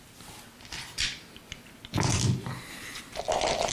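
Twenty-sided dice being shaken and rolled onto a wooden table: a click about a second in, then two short clattering bursts. The roll is a spell check that comes up a fumble.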